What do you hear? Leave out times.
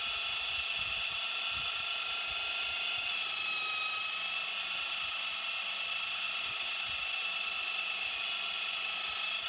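Belt sander running with a steady high-pitched whine as a steel brake-disc blade blank is ground against the abrasive belt.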